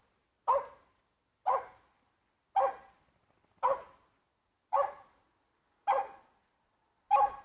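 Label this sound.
dog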